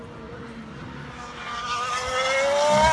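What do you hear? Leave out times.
Formula One cars' 1.6-litre turbocharged V6 hybrid engines at speed as the cars pass on track. The engine pitch rises and falls again and again.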